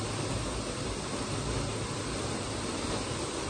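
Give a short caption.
Waterfall pouring into its plunge pool: a steady rushing of falling water.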